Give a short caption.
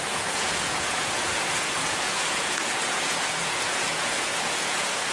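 Steady, even rushing noise of water, like rain or a flowing river.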